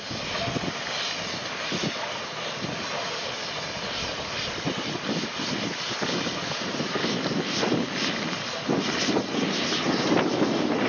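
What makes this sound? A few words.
diesel locomotive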